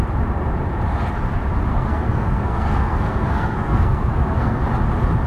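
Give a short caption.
Car driving on city roads: a steady rumble of tyre and road noise with engine hum, strongest in the low end.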